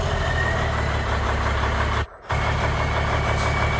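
Diesel engine of a 1995 Kenworth T800 dump truck idling steadily just after being started, with a faint high whine. The sound drops out briefly about two seconds in.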